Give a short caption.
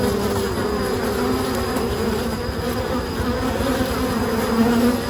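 Honey bees buzzing at the hive entrance as foragers fly in and out: a steady hum of many wings with a wavering pitch, swelling briefly a few times.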